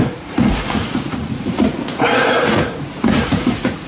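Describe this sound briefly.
A man breathing hard through a set of squats.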